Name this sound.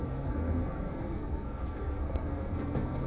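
truck engine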